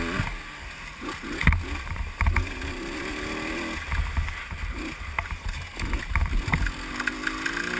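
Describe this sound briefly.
Husqvarna WRE125 two-stroke single-cylinder engine revving up and down as the dirt bike is ridden along a rough trail. Heavy rumble and knocks from wind and bumps on the helmet-mounted camera's microphone.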